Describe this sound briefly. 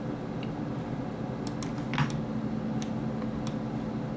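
Scattered clicks of a computer mouse and keyboard, singly and in quick pairs.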